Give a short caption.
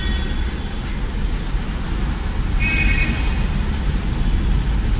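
Car driving in city traffic, heard from inside the cabin: a steady low rumble of engine and road.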